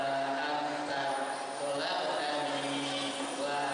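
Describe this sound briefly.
A man's voice chanting into a microphone in long, slowly changing held notes, in the manner of a religious recitation.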